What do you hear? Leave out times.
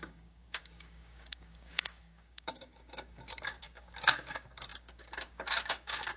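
Socket ratchet clicking in quick runs of strokes as it tightens mounting bolts with a half-inch socket.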